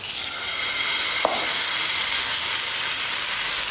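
Rice-flour uttapam batter sizzling as it hits a hot oiled pan. The sizzle starts suddenly, swells over the first half second and then holds steady, with a single light tap about one and a half seconds in.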